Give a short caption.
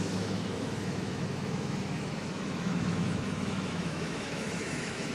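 Military turbine helicopter running close by: steady rotor noise under a high turbine whine.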